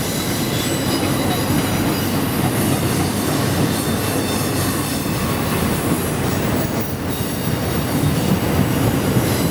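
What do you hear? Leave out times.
Autorack freight cars rolling steadily past close by, with a continuous rumble of wheels on rail.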